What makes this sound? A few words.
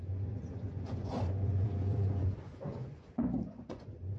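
washing machine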